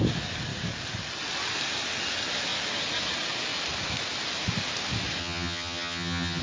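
Steady hiss of cyclone wind and rain, with a few low gusts buffeting the microphone, the strongest near the start.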